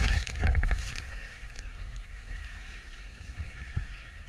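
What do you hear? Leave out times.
Water sloshing and splashing around a sea kayak paddled through surf, with wind buffeting the deck-mounted camera's microphone as a steady low rumble.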